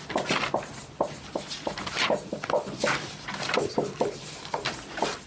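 Dry-erase marker writing on a whiteboard: a quick, faint run of short squeaks and scratches as words are written stroke by stroke.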